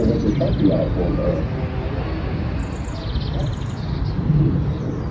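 Small songbirds chirping and trilling in short phrases, once near the start and again about two and a half seconds in, over a low steady background hum.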